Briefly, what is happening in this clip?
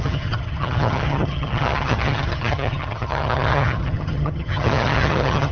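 Skis scraping and skidding over icy, hard-packed snow in repeated surges, one with each turn. A steady low rumble of wind buffets the camera microphone throughout.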